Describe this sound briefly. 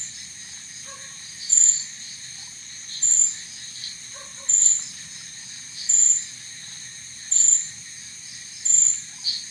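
Night insect chorus of crickets: a steady high-pitched trill.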